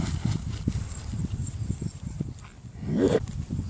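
A Scottish Terrier running through shallow water at the lake's edge: a quick patter of low splashing thuds from its paws, then a single short rising bark a little over two and a half seconds in, the loudest sound.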